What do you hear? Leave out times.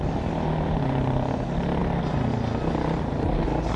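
Dirt bike engine running under way as the bike is ridden along a rough dirt track, heard from a helmet-mounted camera, its pitch rising and falling with the throttle.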